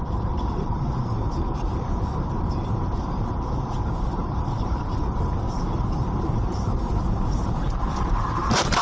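Car on the road with a steady low rumble of engine and road noise, then a sudden loud crash lasting about a second, about eight and a half seconds in: a collision impact.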